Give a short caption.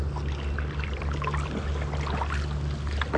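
Sea kayak being paddled on flat water.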